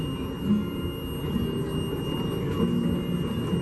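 R62A subway car running on elevated track: traction motors and wheels on rail give a steady rumble with shifting low tones. A steady high-pitched alarm tone sounds throughout; it is the car's emergency alarm, set off when the cover of the emergency brake was lifted.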